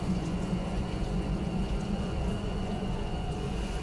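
Automatic train wash plant running on a metro car: a steady hiss of water spray over the sides and rotating brushes, with a low machine hum beneath it.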